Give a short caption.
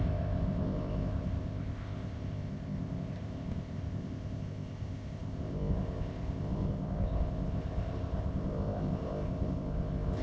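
Small tour boat's motor running steadily.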